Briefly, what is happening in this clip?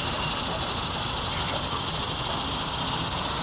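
Steady, high-pitched hiss of outdoor background noise, with no distinct sound standing out.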